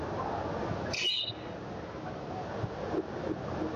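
Busy market din: a small pickup truck's engine running as it moves slowly along the aisle, amid the chatter of people. A brief high squeak about a second in.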